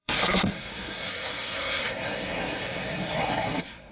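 Cold water being poured into a glass French press of ground coffee: a steady rush that starts suddenly with a sharp click just after and cuts off shortly before the end.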